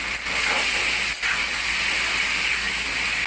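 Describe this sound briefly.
Sliced beef sizzling as it fries in a metal wok over a gas flame, stirred with a spatula that scrapes and clicks against the pan now and then.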